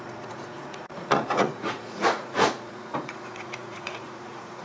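Flange-and-punch tool stepping the edge of sheet steel: five short bursts in quick succession over about a second and a half, then a few faint ticks as it is repositioned.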